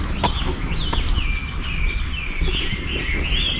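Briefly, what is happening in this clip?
A flock of small birds chirping and twittering without a break, many short repeated notes overlapping, over a low steady rumble.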